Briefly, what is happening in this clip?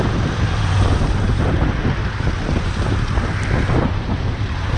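Wind buffeting the microphone of a moving motorcycle, with irregular gusts over a steady low drone of engine and road noise.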